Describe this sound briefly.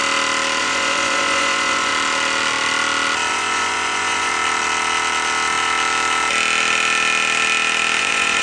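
Mamod Minor 1 disc-crank toy steam engine running fast on live steam: its small oscillating cylinder gives a steady, pitched buzz of rapid exhaust beats over a hiss of steam. The pitch shifts slightly a few times.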